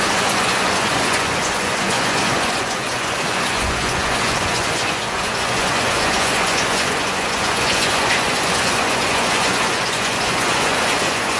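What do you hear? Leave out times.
Hail and rain hitting a carport roof, a loud, steady, dense noise of many small impacts.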